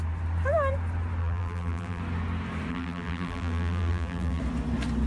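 Steady low outdoor rumble with a faint hiss, and one short high-pitched vocal glide about a second in.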